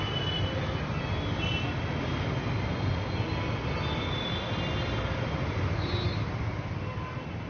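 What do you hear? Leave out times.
Steady rushing of a flooded river in spate, a continuous low rumble and hiss of fast-moving water.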